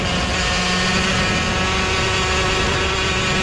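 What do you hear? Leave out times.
Racing kart engine heard onboard at racing speed, its pitch dropping as it slows for corners and climbing again as it accelerates out, several times over.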